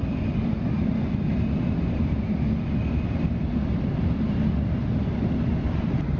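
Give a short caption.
Tokaido Shinkansen bullet train running at speed, heard inside the passenger car: a steady low rumble with a faint high whine over it.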